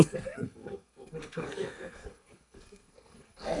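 A small audience laughing and chuckling at a joke, loudest at first and dying away after a couple of seconds.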